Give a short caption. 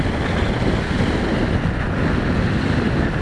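Wind rushing over the onboard camera of an EPP foam FPV plane in flight.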